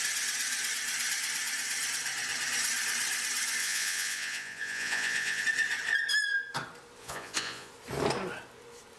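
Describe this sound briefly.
A 1-1/8 inch Forstner bit boring into a spinning block of box elder on a wood lathe: a loud, steady cutting hiss with a squealing tone.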